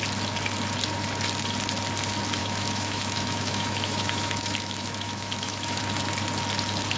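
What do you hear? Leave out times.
Mince-meat kebab patties shallow-frying in hot oil in a pan: a steady sizzle full of small crackles and spits, over a low steady hum and a thin steady tone.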